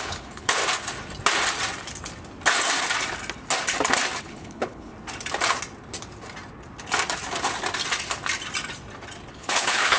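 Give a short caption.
Repeated hammer blows smashing a broken printer and old mobile phones: plastic casings crack and break at irregular intervals, with glass and loose pieces clinking and clattering.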